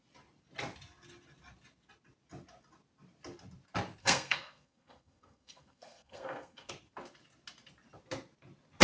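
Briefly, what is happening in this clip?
Irregular clicks, taps and knocks of a motherboard and its plastic standoffs being worked into place in a steel PC case.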